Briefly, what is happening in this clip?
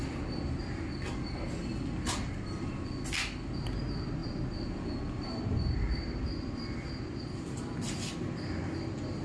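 A cricket trilling on one steady high note, over a low rumble of handling noise. A few sharp clicks stand out.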